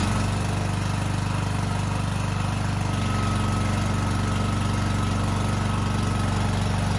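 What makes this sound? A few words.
lawn tractor engine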